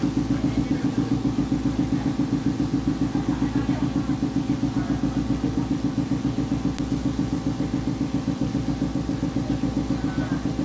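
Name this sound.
hum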